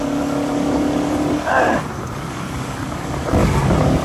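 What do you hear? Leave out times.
Motorcycle engine running while riding along, with a steady hum.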